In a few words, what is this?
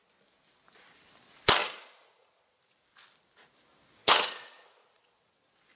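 handgun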